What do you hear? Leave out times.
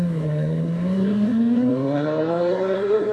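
Lamborghini Murciélago's V12 engine under hard acceleration.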